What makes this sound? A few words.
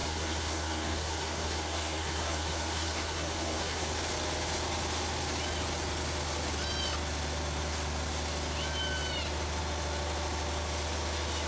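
boat engine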